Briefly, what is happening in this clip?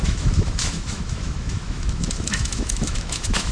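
Running footsteps of a person and a dog on an asphalt driveway: quick irregular scuffs and taps over a steady low rumble.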